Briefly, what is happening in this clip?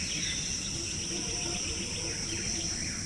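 Steady high-pitched drone of forest insects.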